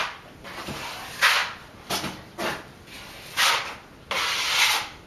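Wide drywall knife spreading a thick first coat of joint compound along a bullnose corner bead, in about six scraping strokes, the last one longer, about a second.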